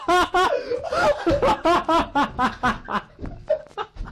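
Loud, hard laughter in quick repeated bursts, tailing off near the end.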